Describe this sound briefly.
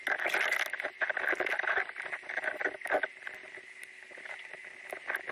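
Double-bladed kayak paddle strokes in shallow creek water: blades dipping, splashing and dripping in an uneven rhythm.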